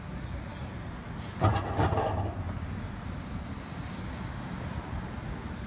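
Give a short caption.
Electric streetcars and city traffic giving a steady low rumble as a tram passes close.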